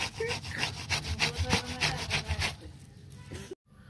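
Ripe palmyra palm fruit pulp being scraped against a stainless steel box grater, in quick rasping strokes about five a second. The strokes stop about two and a half seconds in.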